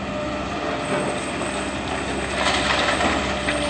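Link-Belt demolition excavator's diesel engine running steadily, with a short rush of crunching, falling debris about two-thirds of the way through as its long-reach arm works the rubble, followed by a few small knocks.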